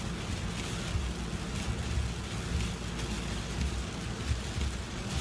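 Steady noise of heavy rain on a moving car and of its tyres on the wet road, heard from inside the cabin.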